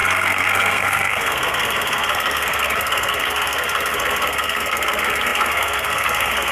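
Eicher 480 tractor's diesel engine running steadily, dropping back to a quieter, lower running level about a second in.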